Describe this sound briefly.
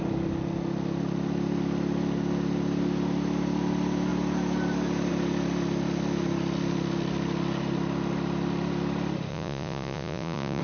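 Honda Wave 100 motorcycle's small single-cylinder four-stroke engine running steadily while climbing a mountain road.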